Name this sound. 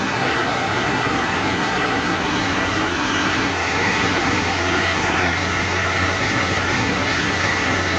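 vehicle engine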